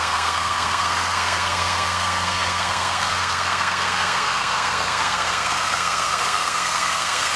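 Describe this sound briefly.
Diesel multiple unit running at a standstill, a steady loud engine and machinery noise.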